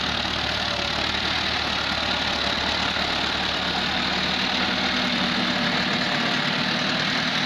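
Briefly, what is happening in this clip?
Farm tractor diesel engine working under load as it pushes soil and climbs a dirt heap.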